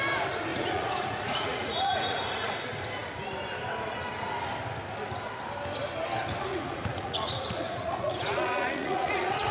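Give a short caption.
Basketball dribbled on a hardwood gym floor amid crowd voices and shouts, echoing in a large gymnasium.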